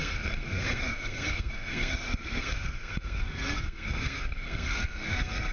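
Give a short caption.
Dirt bike engine running hard while being ridden along a rough dirt track, its revs rising and falling, over a heavy wind rumble on the bike-mounted microphone and clattering from the bumps.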